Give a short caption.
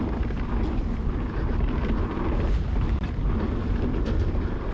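Mountain bike riding down a dirt trail: steady wind rumble on the microphone and tyre noise, with frequent short knocks and rattles over rough ground.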